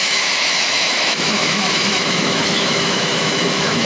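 A steady, loud hiss, mostly high-pitched, with a brief dip about one and a half seconds in.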